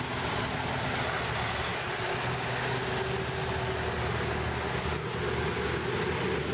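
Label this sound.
hovercraft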